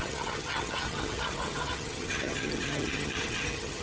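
Stylus rubbed back and forth on a tablet screen while erasing handwriting, giving a run of short scratching strokes about three to four a second that grow louder in the second half.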